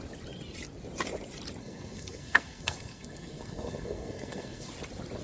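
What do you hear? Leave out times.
Steady wind and water noise on a small open fishing boat, with a few sharp knocks and clacks.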